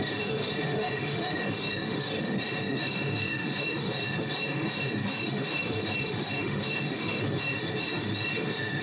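Hanging brass temple bells rung continuously by hand, the many strikes merging into a loud, steady metallic clanging with ringing overtones that hold throughout.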